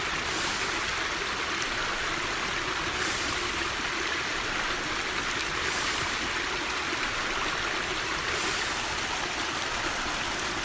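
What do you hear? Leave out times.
A small stream running over rocks: a steady, even rushing of water.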